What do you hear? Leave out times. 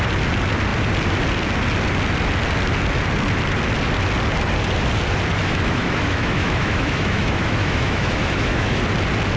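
Steady wind rush and buffeting on a camera mounted on the wing of a light single-engine plane in flight, over a constant low drone of the piston engine and propeller.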